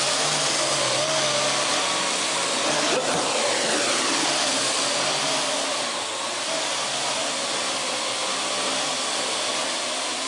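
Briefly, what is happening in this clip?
Parrot AR.Drone quadcopter in flight, its four electric motors and propellers making a steady whirring hum whose pitch wavers up and down as it is steered.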